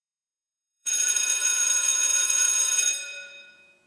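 School bell ringing loudly for about two seconds, then ringing out and fading away.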